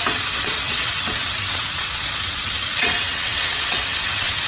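Bacon strips sizzling steadily in a stainless steel skillet, with metal tongs clinking against the pan a few times as the strips are moved.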